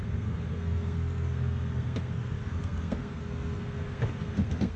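Small plastic clicks and taps as a pry tool works a plastic push pin out of a car's fender liner, with a quick cluster of sharper clicks near the end. A steady low hum runs underneath.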